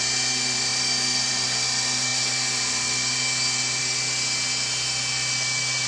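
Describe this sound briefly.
Nano Lama micro RC helicopter in flight: its small electric motors and rotors give a steady high-pitched whine, with slight swells in pitch as it manoeuvres.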